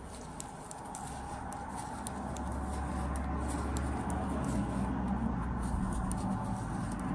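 Metal knitting needles clicking lightly against each other, with yarn rubbing, as stitches are worked by hand: faint, irregular small clicks. A low hum underneath grows louder partway through.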